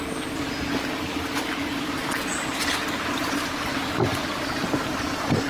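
Footsteps on a woodland path, a sharp step about every two-thirds of a second from about two seconds in, over a steady low hum, with a few faint, short high bird chirps.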